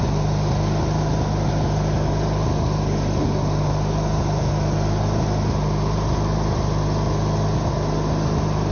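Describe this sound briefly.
LT1650 riding lawn tractor's 18-horsepower twin-cylinder engine running steadily as the tractor drives.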